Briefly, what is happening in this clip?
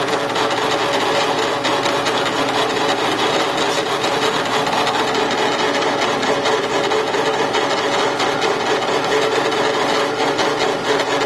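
Milling machine running steadily under CNC control, its spindle driving a right-angle attachment's 60-degree cutter as it thread-mills a 10-24 thread into a 3/16 inch drill-rod blank. A steady machine noise with a constant hum.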